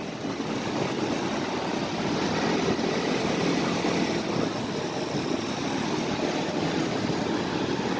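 Steady engine and road noise of a motorcycle riding slowly through congested traffic, heard from the pillion seat, with the motorbikes and cars around it.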